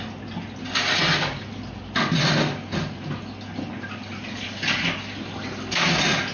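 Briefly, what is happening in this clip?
Heavy rain and floodwater rushing down a street, a steady wash of water noise with several short, louder surges of noise.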